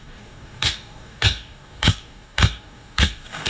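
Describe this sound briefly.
A tool striking repeatedly in sharp knocks: a cluster of quicker blows.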